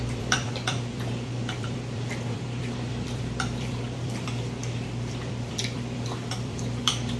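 Eating sounds at a plated meal: irregular small clicks and taps of spoons and forks against plates, with mouth sounds, over a steady low hum.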